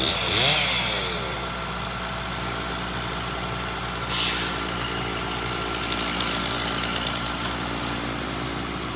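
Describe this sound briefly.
Engine of a log truck running steadily to power its hydraulic knuckleboom loader.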